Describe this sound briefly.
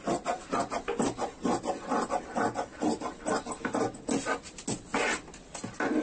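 Tailor's scissors cutting through folded fabric.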